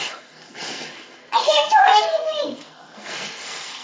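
Children blowing at birthday cake candles in repeated short breathy puffs, with a voice calling out loudly for about a second in the middle.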